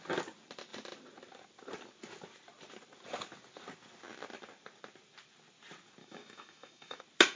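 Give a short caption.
Cardboard toy box and packaging being torn and pulled apart by hand: rustling, crinkling and scattered clicks as the toy is worked loose from its insert.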